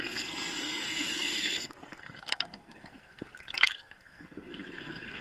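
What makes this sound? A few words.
scuba bubbles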